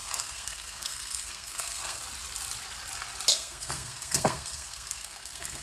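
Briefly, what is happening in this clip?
Diced chicken sizzling in hot oil in a wok, stirred with a wooden spoon that scrapes and knocks against the pan; cooked rice is tipped in and stirred through.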